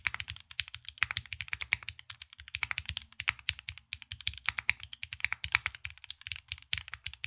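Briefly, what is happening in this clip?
Continuous fast typing on a Wilba.Tech Salvation 60% custom mechanical keyboard: lubed Gateron Ink Black V2 linear switches under GMK keycaps, in a leaf-spring-mounted aluminum case. The keystrokes sound very clean, with no ping or case resonance.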